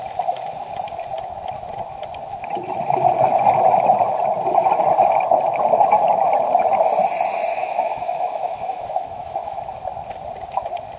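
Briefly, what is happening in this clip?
Underwater sound of a scuba diver's breathing.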